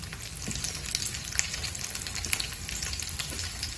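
Almond-crusted chicken thighs frying in oil in an electric skillet: a steady sizzle with frequent small crackles and pops.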